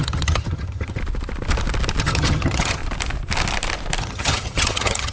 Sound effects > Objects / House appliances
paper fluttering, paper noise
noise, fluttering, paper